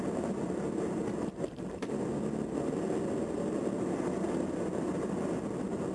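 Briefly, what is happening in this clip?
Steady engine and tyre noise inside a moving car's cabin.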